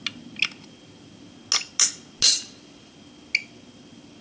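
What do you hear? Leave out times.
About eight sharp metallic clicks, irregularly spaced, as the spring-loaded blue bolt catch on an AR-15 lower receiver is pressed and snaps back.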